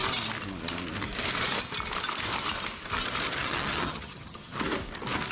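Small metal motorcycle parts clattering and clinking as they are loaded into a stiff plastic bag, with the bag crinkling.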